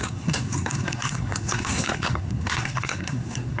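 A folded paper toy checklist being unfolded by hand: irregular crinkling and crackling of paper.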